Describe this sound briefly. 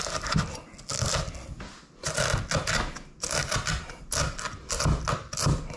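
A metal sheet pan scraping onto an oven rack and a loud thud.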